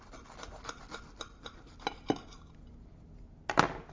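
Knife cutting through a crisp, pressed grilled cheese sandwich on a plate. There is a run of faint crunching and scraping strokes, then a couple of sharper ticks a little past halfway, and a louder double click near the end.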